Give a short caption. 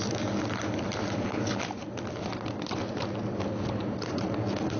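Clear plastic vacuum-sealer bag crinkling and crackling as a frozen milkfish is pushed into it.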